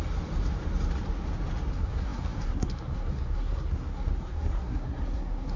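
Steady low road and engine rumble heard from inside a moving vehicle.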